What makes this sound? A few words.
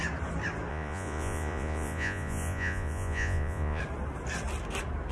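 bird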